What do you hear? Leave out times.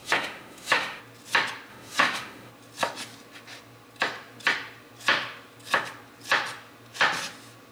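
Chef's knife chopping onion on a wooden cutting board.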